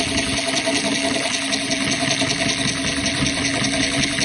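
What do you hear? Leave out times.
Small electric motor driving a model oil pumpjack desk toy: a steady whir with a fast, continuous rattle from its running metal linkage.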